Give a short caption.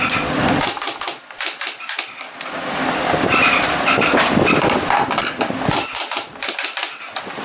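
Pneumatic brad nailer firing nails into wooden slats: sharp shots in quick runs of several at a time, with short pauses between runs, repeating throughout.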